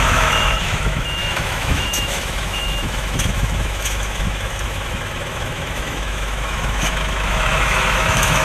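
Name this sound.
dump truck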